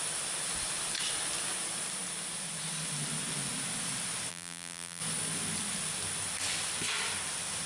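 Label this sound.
ambience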